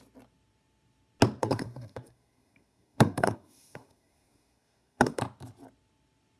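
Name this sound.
highlighter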